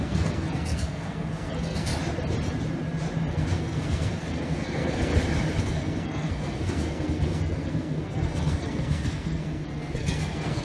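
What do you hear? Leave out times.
A long freight train's container wagons roll past close by: a steady, loud rumble with clickety-clack from the wheels.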